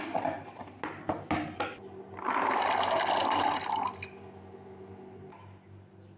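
A few sharp plastic clatters, then boiled chickpeas tipped into a steel pot of water with a splashing pour of nearly two seconds; after it, only faint light clinks.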